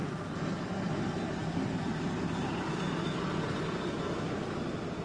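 Steady low rumble of a vehicle engine, growing a little louder in the middle and easing off near the end.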